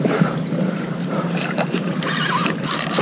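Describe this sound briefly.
Water splashing and sloshing as a hooked freshwater drum thrashes at the surface in the shallows.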